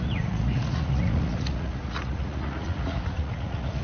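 Steady low outdoor rumble, with a few short bird chirps and a couple of light clicks.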